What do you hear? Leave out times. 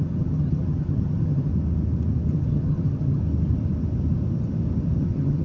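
Steady in-cabin noise of a Boeing 737-900ER in climb, heard from a window seat over the wing: the low rumble of its CFM56-7B engines and the rush of air past the fuselage, with a faint steady whine above.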